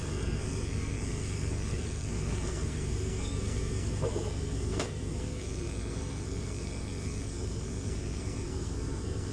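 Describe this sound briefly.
Corded electric pet clipper running steadily as it shaves through a cat's long white coat.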